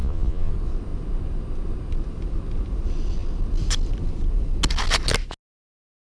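Wind and road noise of a moving vehicle, heard as a steady low rumble. Near the end come a few sharp clicks and knocks of the camera being handled, and then the sound cuts off abruptly about five and a half seconds in.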